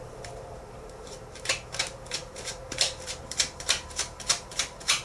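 Tarot deck shuffled by hand, the cards slapping together about four times a second, starting about one and a half seconds in.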